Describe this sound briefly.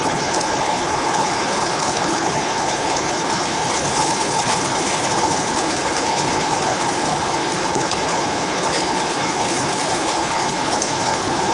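Pork belly sizzling on a round slotted grill plate, the fat spitting in a dense, steady crackle, with a couple of sharper clicks and a thin steady hum underneath.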